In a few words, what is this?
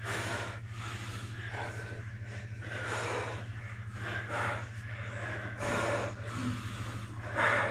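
breathing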